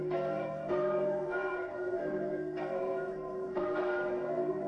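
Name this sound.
church bell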